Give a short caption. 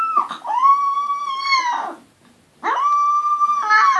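18-day-old goldador puppy crying: a few short high yelps.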